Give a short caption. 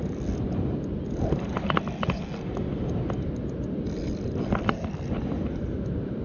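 A spinning reel clicking and ticking in short scattered bursts as it is cranked against a hooked sturgeon, over a steady low rushing background.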